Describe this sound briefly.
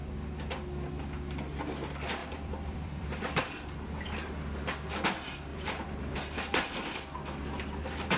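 CAT 304E CR mini excavator's diesel engine running steadily under hydraulic load, with irregular sharp clunks and knocks as its steel bucket strikes and shifts broken concrete slabs.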